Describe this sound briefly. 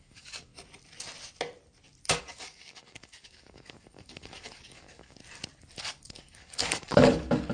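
Scattered small clicks, taps and short scrapes of hands working a glue jig loose from an epoxied wiring connector.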